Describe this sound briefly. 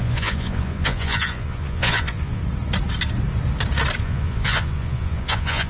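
4x4 SUV creeping along a snowy dirt trail: a steady low rumble with about a dozen irregular sharp clicks and crunches scattered through it.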